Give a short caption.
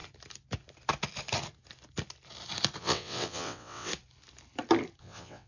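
A knife slicing along the taped seam of a cardboard shipping box: a run of irregular scratchy scrapes and clicks as the blade cuts the packing tape, with tape and cardboard crinkling.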